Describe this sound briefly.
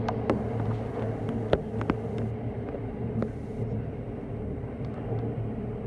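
Electric commuter train running along the track, heard from inside the front car.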